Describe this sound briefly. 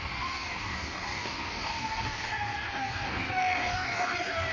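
Fire siren winding down.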